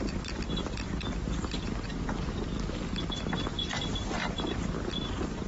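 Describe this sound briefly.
Domestic cat purring softly and steadily close by, with a few faint clicks.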